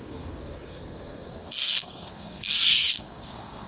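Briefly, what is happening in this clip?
Steady high-pitched chorus of insects in the grass, such as crickets.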